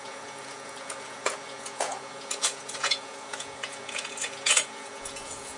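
Light metallic clicks and clatter as the thin sheet-metal shield covering a ViewSonic VX2235wm LCD monitor's circuit boards is worked loose and lifted off. There are several separate sharp clicks, the loudest toward the end.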